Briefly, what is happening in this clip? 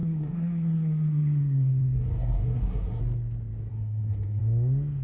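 Peugeot 106 Rallye's four-cylinder engine under hard driving.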